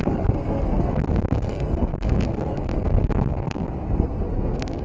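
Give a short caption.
Hurricane wind buffeting the microphone at an open balcony door: a loud, steady low rumble with scattered crackles.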